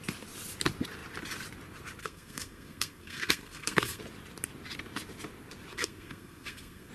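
Paper pages of a thick booklet being flipped through by hand: a run of short, irregular flicks and rustles, with a louder rustle near the end.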